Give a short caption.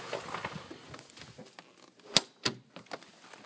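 2006 EZ-GO electric golf cart: clicks and knocks from its controls.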